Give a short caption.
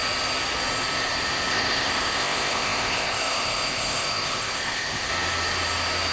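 Electric heat gun running steadily, its fan blowing a constant rush of hot air with a faint whine, warming a brake caliper so the paint adheres better.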